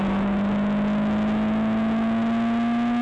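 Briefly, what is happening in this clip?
Acura RSX Type-S's K20A2 2.0-litre four-cylinder heard from inside the cabin, pulling hard on track.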